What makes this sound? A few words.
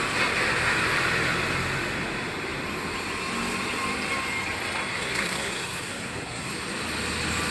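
train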